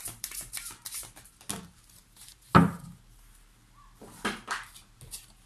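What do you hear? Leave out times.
Tarot cards being handled and drawn from a deck: a run of quick, light clicks and flicks of card stock.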